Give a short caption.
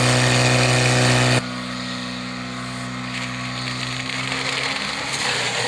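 Portable fire pump's petrol engine running hard.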